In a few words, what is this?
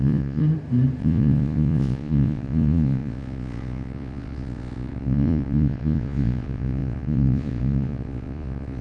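voice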